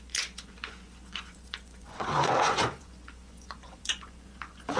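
Close-up eating sounds of king crab: sharp clicks and cracks of the shell being picked apart, with a longer stretch of wet smacking around the middle and more clicks near the end.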